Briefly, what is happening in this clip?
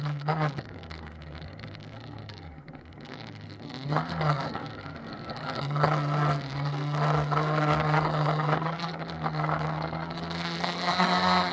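Car engine heard from inside the cabin, driven hard on a gravel road.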